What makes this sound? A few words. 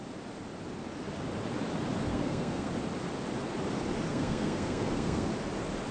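ocean surf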